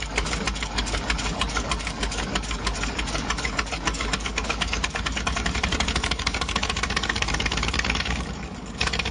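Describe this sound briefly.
The engine of a 1972 Iwate Fuji Sangyo T50 logging tractor, just brought back to life, running with a rapid, even beat.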